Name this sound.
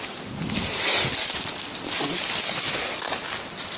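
phone drop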